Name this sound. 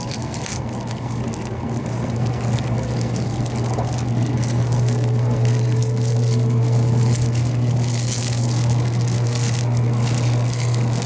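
plastic wrapper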